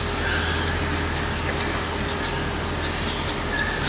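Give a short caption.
Blender pen's felt nib rubbing softly on watercolour cardstock.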